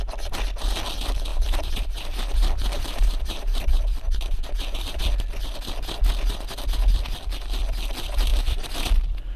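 Brand-new ferrocerium rod scraped hard and rapidly with a steel edge, stroke after stroke, throwing sparks onto tinder; the scraping stops about eight and a half seconds in.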